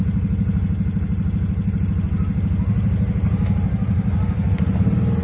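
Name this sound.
UTV engine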